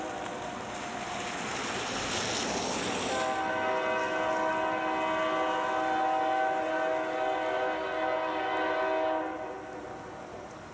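Air horn of a BNSF GE C44-9W diesel locomotive blowing a chord: one blast fades out about one and a half seconds in, then a second long blast starts after a short gap and holds for about six seconds before cutting off.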